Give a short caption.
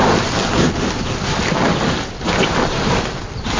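Freshly picked tea leaves rustling and a woven plastic sack crinkling as armfuls of leaves are stuffed and pressed down into it, an uneven crackling and rustling that comes and goes.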